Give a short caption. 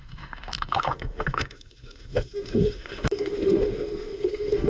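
Water gurgling and sloshing.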